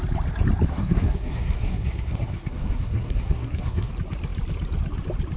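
Irrigation water gushing and splashing through a gap in an earthen channel bank as it flows into a field, a steady rushing sound.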